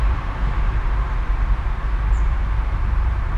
all the mornings of the ... - aug 3 2013 saturday 08:00